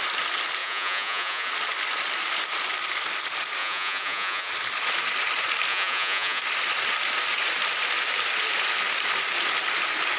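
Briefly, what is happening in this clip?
Water pouring over a small stone weir in a steady rush, with a steady high-pitched tone running through it.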